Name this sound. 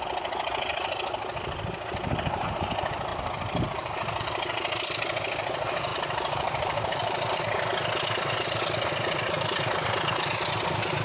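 diesel locomotive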